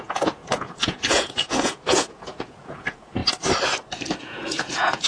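Close-miked mukbang eating sounds: a string of short, sharp slurps of thick saucy noodles, with wet chewing and lip smacks in between.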